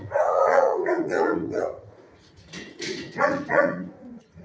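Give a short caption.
Shelter dogs barking in runs.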